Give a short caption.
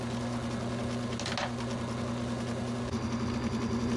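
Taig micro lathe's motor running with a steady hum while its cutting tool turns down a spinning wax tube.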